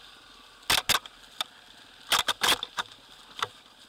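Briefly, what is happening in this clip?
Enduro dirt bike ridden over a rocky, overgrown trail: the engine runs steadily and low underneath.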